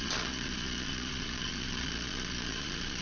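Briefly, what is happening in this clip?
BMW S1000RR's inline-four engine running steadily at idle, in gear on a rear stand while the gearbox relearns its shift values after a transmission-adaptation reset.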